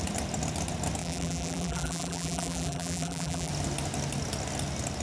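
Mini modified pulling tractor's engine running at a steady low idle, one constant pitch, while hooked to the weight transfer sled before the pull.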